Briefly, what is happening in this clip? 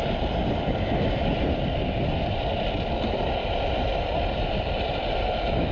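Steady road roar of an unpowered speed trike's hard plastic rear wheels and bicycle front wheel rolling fast on asphalt, mixed with wind rushing over the camera.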